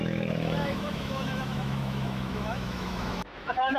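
Motor scooter engine running as it passes close by, loudest at the start and easing off over about three seconds. It cuts off abruptly near the end, where a voice begins.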